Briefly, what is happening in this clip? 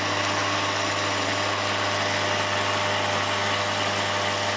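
Horizontal metal-cutting band saw running steadily, its blade slitting a block of 4140 steel lengthwise, with a constant low motor hum under the cutting noise.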